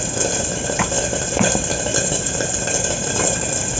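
Metal spoon mashing and stirring crumbled white cheese in a bowl, with a few soft clicks and scrapes of the spoon against the bowl, the clearest about a second in and again shortly after, over a faint steady hiss.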